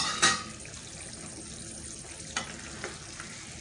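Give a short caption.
Pumpkin and chana dal curry simmering in a kadai with a faint steady sizzle.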